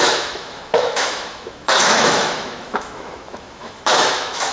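Airsoft shots fired singly and in short pairs at irregular intervals, each a sharp crack that echoes away.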